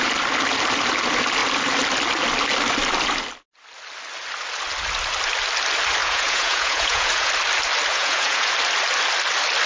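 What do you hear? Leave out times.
A forest stream running over rocks in a steady rush.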